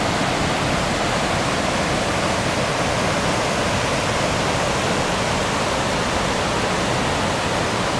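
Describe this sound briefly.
Rushing water of a rocky forest creek and a waterfall: a loud, steady wash of noise.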